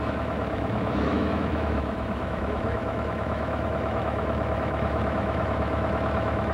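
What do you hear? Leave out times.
Off-road 4x4's engine running steadily.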